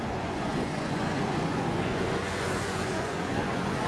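Steady city street traffic noise, with a bus running close by.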